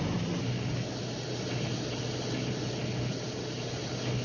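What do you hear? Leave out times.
Single-engine Cessna's piston engine and propeller droning inside the cockpit over steady cabin and wind noise.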